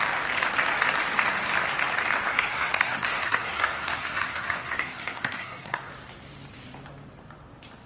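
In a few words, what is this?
applause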